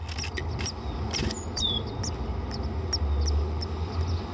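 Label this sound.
bird nestling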